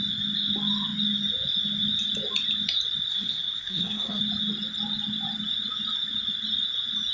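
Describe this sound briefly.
Night insects chirring in a steady, high, unbroken drone.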